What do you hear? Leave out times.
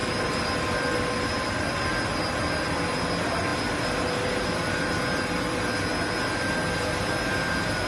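Margarine production-line machinery, including a refrigeration compressor unit, running steadily: a constant drone with several steady whining tones over it.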